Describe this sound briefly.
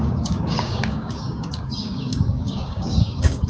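Small birds chirping in short, high calls repeated all through.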